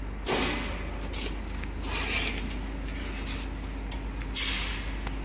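A sharp clunk as the main power of a common rail diesel injection pump test bench is switched on, followed by a few softer knocks and rustles and a second clunk near the end.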